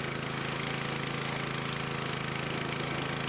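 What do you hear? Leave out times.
Gas pressure washer's small engine running steadily under load while the wand sprays a high-pressure water jet, the hiss of the spray over the engine's even note.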